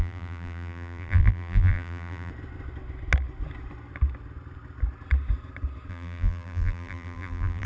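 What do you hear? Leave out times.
Arctic Cat ZR 800 snowmobile's two-stroke engine ticking over with repeated sharp knocks and clatter.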